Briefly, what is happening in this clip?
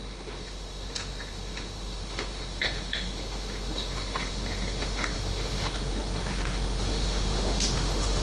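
Chewing a bite of breaded boneless chicken wing, with scattered small clicks of a metal fork. A low steady hum and hiss underneath grows gradually louder.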